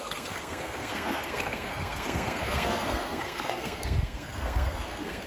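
Small waves lapping against a rocky lakeshore, with wind gusting on the microphone from about four seconds in.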